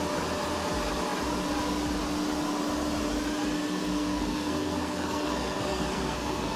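360 S6 robot vacuum cleaner running on carpet: a steady whir of suction and brushes with a constant low hum.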